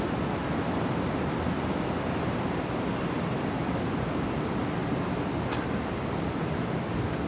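Steady city street ambience: an even wash of background noise, with one faint click about five and a half seconds in.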